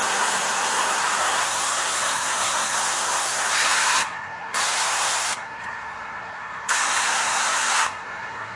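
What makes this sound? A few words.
airbrush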